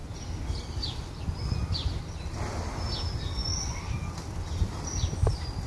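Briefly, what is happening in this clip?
Small birds chirping in short, high, scattered calls over a steady low rumble.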